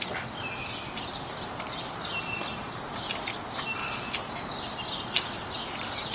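Steady outdoor background noise with several faint, short, high-pitched chirps and a few light clicks.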